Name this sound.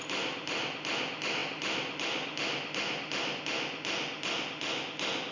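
hammer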